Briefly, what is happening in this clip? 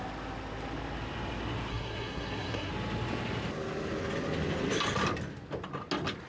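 A boat's engine running as the boat drives up onto its trailer, the rumble slowly growing louder.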